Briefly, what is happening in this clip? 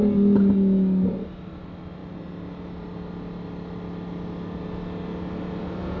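Lamborghini Huracán's V10 engine revving.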